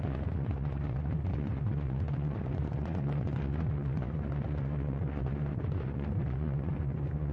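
Space Shuttle's solid rocket boosters and main engines firing during ascent: a steady, deep rushing noise with no let-up.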